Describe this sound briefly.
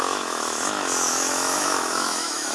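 ATV engines under hard throttle on a steep hill climb, mainly the camera quad's Suzuki Z400 four-stroke single, its pitch repeatedly climbing and dropping with throttle and gear changes.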